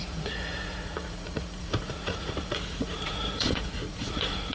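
Hard plastic handle of a handheld inspection camera being handled and turned over on a wooden workbench: scattered light clicks and knocks, the loudest a little under three and a half seconds in, over a steady low hum.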